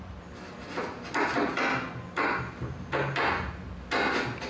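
A series of about seven knocks and clicks, each dying away quickly, from handling a small homemade FM transmitter board and its wires on a wooden table, over a faint steady low hum.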